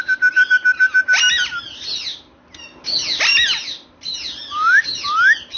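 Alexandrine parakeets calling: harsh squawks throughout, a fast steady trill lasting about two seconds at the start, and three short rising whistles near the end.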